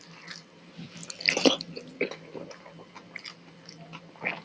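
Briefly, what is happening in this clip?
Close-miked eating.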